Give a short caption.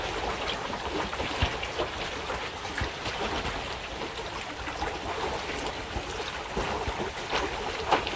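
Flowing canal water trickling and lapping against a rocky bank.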